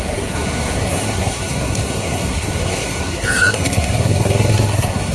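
A small engine running steadily, getting louder about three and a half seconds in. A brief high chirp comes at about the same moment.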